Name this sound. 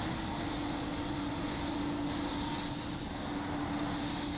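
spray gun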